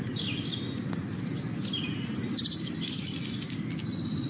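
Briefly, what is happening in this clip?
Songbirds chirping and trilling.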